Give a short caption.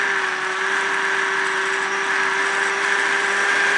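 Multiplex EasyStar RC plane's electric motor and pusher propeller whining steadily, heard from a camera mounted on the plane, with rushing air.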